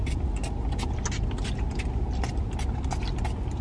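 A run of quick spritzes from a perfume spray bottle, over the low steady rumble of a car idling.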